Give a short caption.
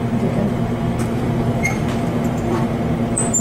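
A steady, even hum with several low pitched lines, and a few faint clicks and taps over it.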